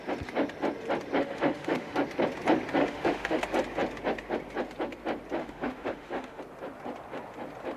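Steam tram engine chuffing steadily as it pulls away with its coach, in a rapid, even beat that grows to its loudest about two and a half seconds in and then slowly fades as it draws away.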